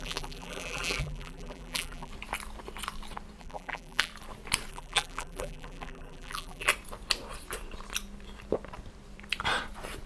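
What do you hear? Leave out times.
Close-miked biting and chewing of fried dough buns glazed in chili oil: a continual run of short, crisp clicks and wet mouth sounds. A steady low electrical hum sits underneath.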